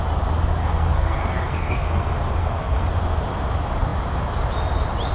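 Steady low rumble and hiss of outdoor ambience, with faint chirping calls of small birds about a second in and again near the end.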